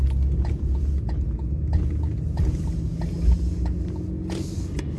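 Car driving, heard from inside the cabin: steady low engine and road rumble, with light ticks at uneven spacing.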